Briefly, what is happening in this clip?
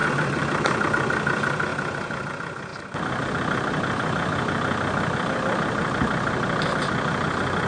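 Land Rover engine running at low, steady revs during an off-road trial.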